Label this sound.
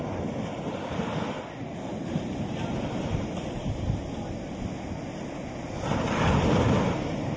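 ocean waves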